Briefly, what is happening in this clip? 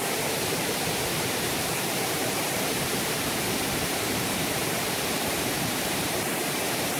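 Waterfall with several streams of water pouring down a rock face into a plunge pool: a steady, even rush of falling and splashing water with no change in level.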